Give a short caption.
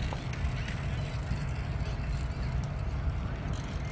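Low, steady rumble of a twin-engine regional jet's turbofans at takeoff power as it lifts off and climbs away.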